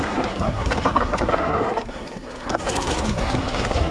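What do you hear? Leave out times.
Wind rushing over the microphone and an electric mountain bike's tyres rolling over loose rock and gravel on a fast descent, with the bike rattling.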